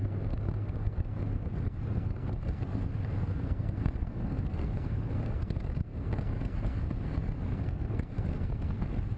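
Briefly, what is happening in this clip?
Motor vehicle driving steadily.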